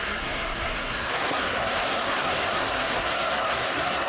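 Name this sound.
stream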